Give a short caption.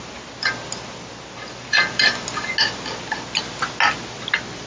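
Screwdriver working a screw into a Vespa PX engine's carburettor box: faint, irregular small metallic clicks and ticks.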